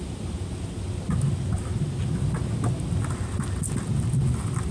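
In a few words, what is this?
skateboard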